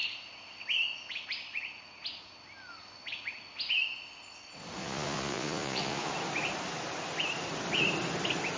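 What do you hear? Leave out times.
Small birds chirping in short rising calls throughout.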